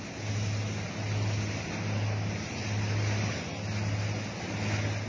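Motorboat under way: a low engine hum that pulses a little more than once a second, over a steady rush of water and wind.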